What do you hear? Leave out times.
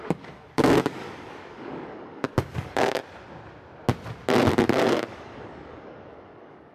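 Aerial firework shells from cylindrical mortars bursting overhead in quick succession.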